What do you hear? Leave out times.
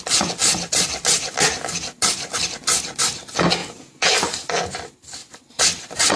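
Knife slicing an onion on a wooden cutting board.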